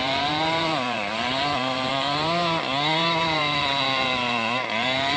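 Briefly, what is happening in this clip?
Stihl MS 381 two-stroke chainsaw cutting through a thick teak trunk at full throttle. The engine pitch keeps wavering up and down as the chain loads in the wood, with a few deeper drops in revs.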